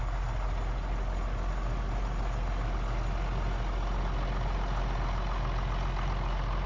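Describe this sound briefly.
Schlüter Super 1250VL tractor's diesel engine running steadily while pulling a vacuum slurry tanker that is spreading. The engine's deep steady drone comes with a rushing hiss from the slurry spraying out of the tanker's splash plate.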